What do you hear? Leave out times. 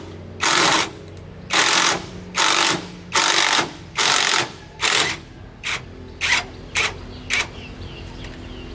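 Impact wrench on the bolts of a tractor's rotary tiller blades, driven in about fifteen short bursts of rattling hammering, the later ones briefer.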